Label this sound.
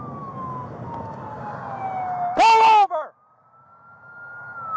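siren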